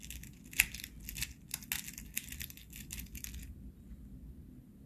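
Lead .22 H&N Crow Magnum hollowpoint airgun pellets clinking and rattling against each other and their open metal tin as fingers stir through them. A quick run of small metallic clicks that stops a little under four seconds in.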